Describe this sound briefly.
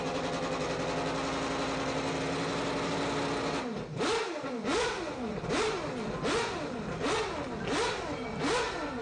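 Mazda 787B's R26B four-rotor rotary engine free-revving.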